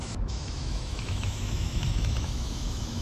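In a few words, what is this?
spray can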